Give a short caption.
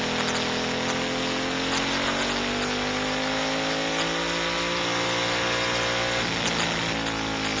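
Racing motorcycle engine heard onboard at race pace, its pitch climbing under acceleration and sagging into corners, with three brief sharp dips in pitch. Steady wind rush over the microphone runs underneath.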